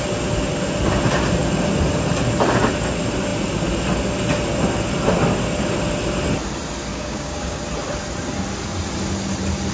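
Steady mechanical drone of an airliner parked at the gate, heard from the jet bridge, with a faint steady whine on top until about six and a half seconds in, when it drops away and a plainer drone remains; a few faint knocks.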